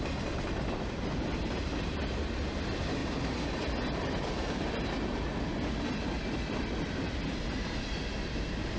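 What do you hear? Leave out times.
Freight cars of a mixed freight train rolling past close by: a steady loud rumble of steel wheels on the rails, with a constant clatter of wheels over the rail joints.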